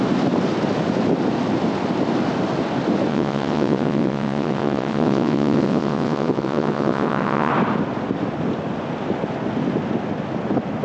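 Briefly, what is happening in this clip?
Steady road and wind noise of a car driving, a constant rush of tyres and air.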